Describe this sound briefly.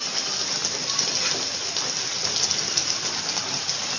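Sugar-and-vinegar syrup boiling hard around green mango pieces in a pan: a steady bubbling hiss.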